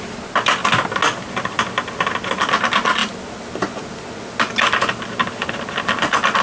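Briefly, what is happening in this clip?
Plastic chassis of a Roborock robot vacuum being worked apart by hand.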